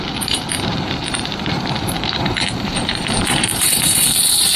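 Cod puddings frying in a cast iron frying pan: a steady sizzle with many small crackling pops, the sizzle growing louder near the end as they are turned with a knife and fork.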